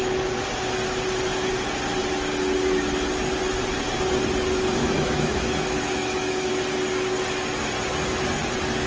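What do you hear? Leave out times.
Compact walk-behind floor scrubber running steadily as it scrubs old wax off a hardwood floor. Its motors hum with a steady whine over a wide rushing noise.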